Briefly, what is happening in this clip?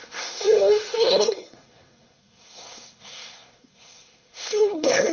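A baby laughing in a series of short, breathy, wheezy bursts, some with voice in them.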